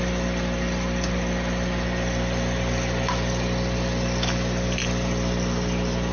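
Steady electric hum of an aquarium air pump feeding an airstone, with a few faint clicks near the middle.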